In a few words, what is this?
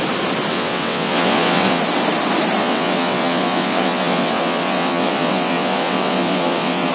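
stream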